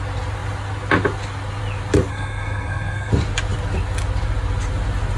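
A smartphone being set down on a wooden table: two sharp knocks about a second apart, then a softer knock and a few faint ticks, over a steady low hum.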